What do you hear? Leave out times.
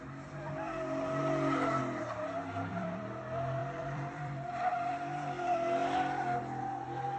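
Tyres spinning on pavement in a continuous squeal, with the engine revving underneath as a vehicle does a burnout.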